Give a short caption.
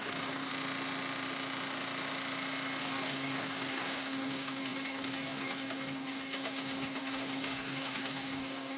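Centrifugal finishing machine running: a steady machine hum under a loud, even hiss.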